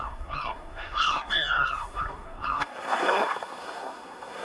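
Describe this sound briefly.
Waterbirds calling.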